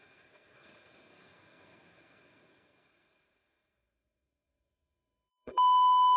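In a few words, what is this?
surf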